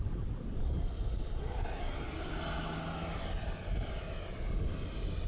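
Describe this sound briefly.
Twin 64 mm electric ducted fans of a radio-controlled F-15 model jet whining as it makes a low pass.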